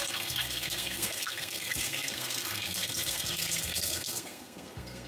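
Masala-coated fish pieces shallow-frying in hot oil in a pan: a dense sizzle with crackling pops, which falls away after about four and a half seconds.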